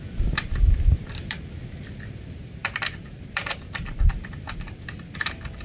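Small clicks and taps of a screwdriver driving the tiny retaining screw that holds down a laptop's M.2 Wi-Fi card, with a few dull thumps from handling, the loudest about a second in and just after four seconds.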